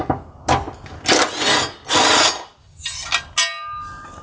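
Cordless power tool on a socket running in two short bursts as it backs out the bolts of a car's underbody brace, with a few sharp clicks before and a brief metallic ring near the end as the metal brace comes free.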